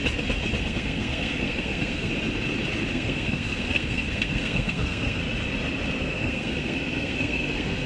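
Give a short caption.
Freight train of tank cars rolling steadily past: a low rumble of wheels on rail with a steady high-pitched ring over it.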